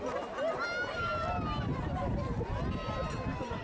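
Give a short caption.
Several people shouting and calling out over one another.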